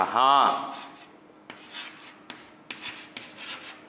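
Chalk writing on a chalkboard: faint scratching with short, sharp taps as the chalk forms letters.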